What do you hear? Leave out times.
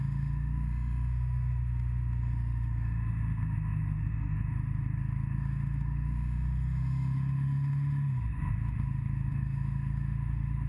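Motorcycle engine running steadily at road speed.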